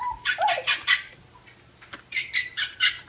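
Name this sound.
puppy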